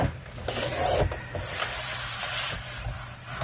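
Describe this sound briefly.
Card stock being handled and slid on a work surface: a few sharp taps and clicks.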